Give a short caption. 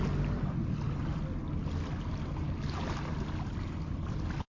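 Steady road and engine drone heard inside a moving car, a low hum under a noisy rush.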